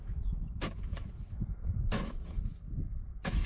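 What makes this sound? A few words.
tool strikes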